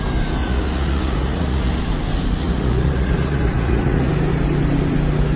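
City road traffic: a steady rumble of passing vehicles, with a steady low hum coming in about halfway through.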